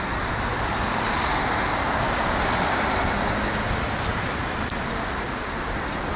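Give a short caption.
Road traffic.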